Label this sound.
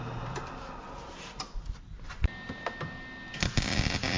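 welder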